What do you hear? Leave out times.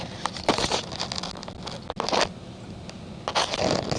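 Camera handling noise: a hand rubbing and knocking against the camera and its microphone, giving irregular scrapes, crackles and sharp clicks, over the low steady hum of the truck idling.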